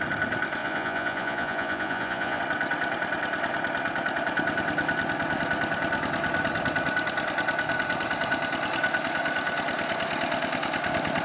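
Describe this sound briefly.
Kubota RT120 walking tractor's single-cylinder diesel engine running steadily under load while its cage wheels churn a flooded rice paddy, with a constant high tone over the engine note.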